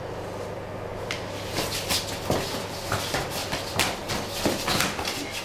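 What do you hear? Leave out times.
Scuffling feet, body contact and clothing slaps from a staged hand-to-hand fight.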